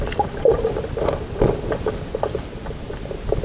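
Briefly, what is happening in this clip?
Water moving around a submerged SJ4000 action camera in its waterproof case, heard muffled through the housing. It comes as irregular sloshing, rumbling bursts.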